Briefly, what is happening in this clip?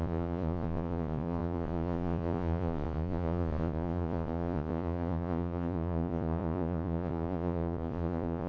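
Wind rushing over the microphone, with a Yamaha XT600's single-cylinder four-stroke engine running underneath as the motorcycle cruises at a steady speed.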